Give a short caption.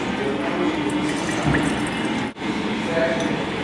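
Liquid being poured from a glass flask into a glass bottle.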